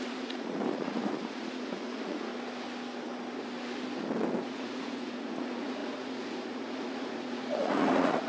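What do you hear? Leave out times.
Small boat under way on open water.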